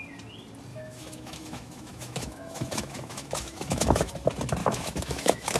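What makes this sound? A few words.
puppy claws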